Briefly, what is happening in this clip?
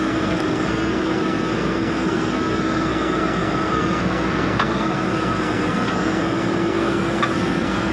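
JCB backhoe loader's diesel engine running steadily under load, heard from inside the cab, with a steady high whine on top. The engine note rises slightly a few times as the backhoe digs and loads soil.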